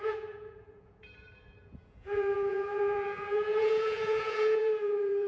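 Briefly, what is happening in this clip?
Steam locomotive No. 7's whistle blowing on one steady note.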